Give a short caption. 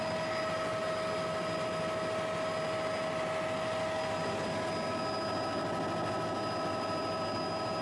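Aircraft engine running steadily, heard from inside the cabin: a constant rushing noise with several steady whining tones over it.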